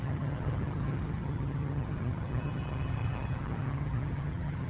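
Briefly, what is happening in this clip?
Steady road traffic on a multi-lane city avenue.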